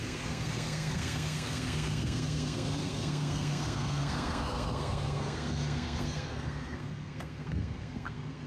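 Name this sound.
vehicle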